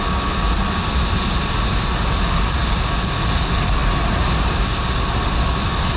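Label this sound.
snowmobile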